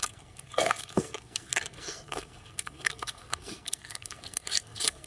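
Cooked crab shells cracking and crunching as they are bitten, chewed and broken apart, a rapid, irregular run of sharp cracks.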